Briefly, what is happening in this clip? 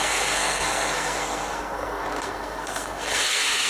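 Breaths blown by mouth into the valve of an inflatable clownfish pool toy: five long, airy hissing puffs, each starting strong and fading out, with brief pauses for inhaling between them.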